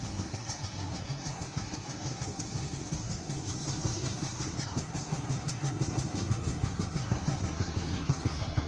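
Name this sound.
tractor engine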